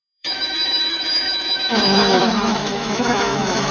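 A steady buzzing, hissing noise with a few thin, steady high tones, starting about half a second in; a lower buzz joins about halfway through.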